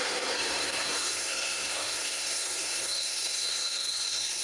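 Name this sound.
metal cutting saw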